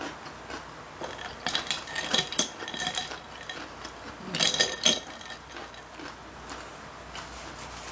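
A long metal spoon clinking against a glass and its ice cubes as an iced drink is stirred, in two rapid runs of bright, ringing clinks.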